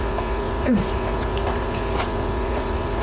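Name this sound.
paper napkin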